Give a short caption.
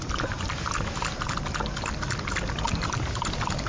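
A miniature schnauzer lapping water.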